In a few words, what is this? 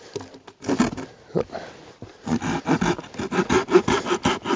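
saw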